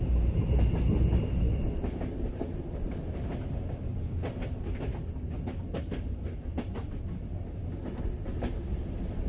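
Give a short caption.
Mugunghwa passenger train running at speed, heard from inside the carriage: a steady low rumble with irregular clicks of the wheels over the rails.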